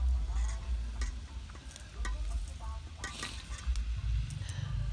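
Kitchen knife slicing an onion held in the hand over a steel bowl: irregular crisp clicks as the blade cuts through and pieces drop in, over a low rumble of wind on the microphone.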